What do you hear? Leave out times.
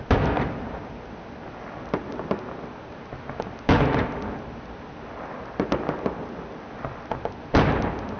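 Aerial fireworks shells bursting in a display.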